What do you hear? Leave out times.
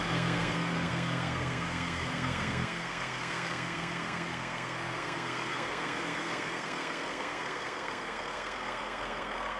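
Automatic gantry car wash heard from inside the car: water jets spraying hard over the body and glass, over a machine hum.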